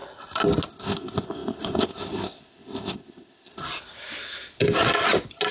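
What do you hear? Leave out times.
Handling noise from a phone being set up and propped on a table: a sharp knock, scrapes and clothing rustle.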